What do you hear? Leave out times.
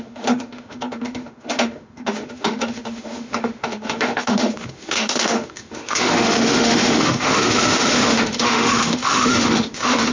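Electric drill spinning a homemade apple crusher, a threaded rod fitted with sharpened steel angle brackets, inside a cut-down plastic water bottle full of apples, chopping them to pulp.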